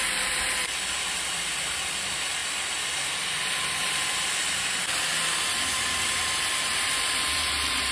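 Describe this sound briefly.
Electric angle grinder with an abrasive brush sanding the rough surface of an old tree-trunk slab.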